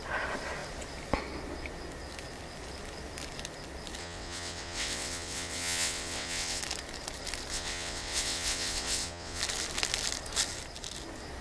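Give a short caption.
Close-miked ASMR sounds of a metal fork cutting into a many-layered tiramisu crepe cake.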